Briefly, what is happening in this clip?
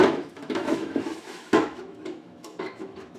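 Clear plastic fridge crisper drawer being handled on a wooden countertop: hollow plastic clatter and rattling, with a few sharp knocks as it is tipped and set down.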